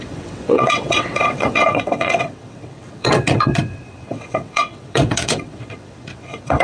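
Plastic toothbrushes clattering and clinking against a ceramic toothbrush holder as they are pulled out and dropped back in, in several quick bursts of clicks with a short ring after some of them.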